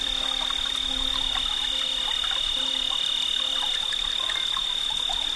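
Chorus of frogs and insects at a river's edge: a steady high-pitched insect trill, joined briefly by a second trill, over intermittent frog calls and scattered small clicks.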